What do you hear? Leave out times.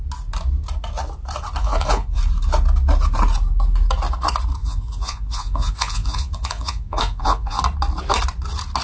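A paint stirrer scraping and clicking against the inside of a small paint pot as thinned model paint is mixed.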